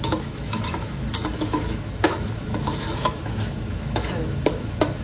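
Slotted metal spoon scraping and clinking irregularly against an aluminium pot as a tomato masala thinned with stock and water is stirred, over a steady sizzle from the hot pot.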